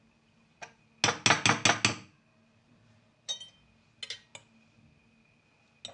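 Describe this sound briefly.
Utensils clinking against a stainless steel bowl and a ceramic plate as stuffed peppers are lifted out and served.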